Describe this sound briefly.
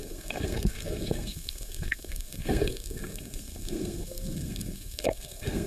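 Muffled underwater sound heard through a GoPro dive housing: gurgling water with irregular knocks and thuds.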